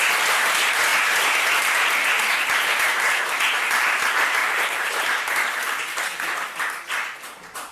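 Audience applauding as a lecture ends, a dense patter of many hands clapping that thins out over the last two seconds and then cuts off abruptly.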